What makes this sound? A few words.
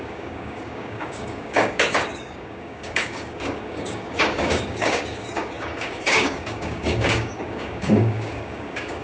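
air conditioner filter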